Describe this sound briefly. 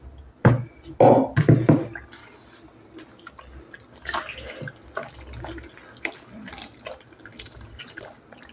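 A hand squeezing and turning thick, wet okpa batter of bambara nut flour in a plastic bowl: faint, irregular squelching and smacking.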